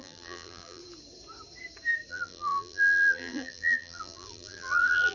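A bird giving a series of short, clear whistles, single notes with some rising or falling, several of them in a row.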